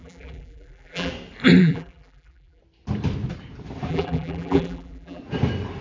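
Hard plastic rack case knocking and scraping as it is lifted and slid onto a truck's bed, in irregular bumps over the last few seconds. Earlier comes a loud brief sound that drops in pitch, about one and a half seconds in.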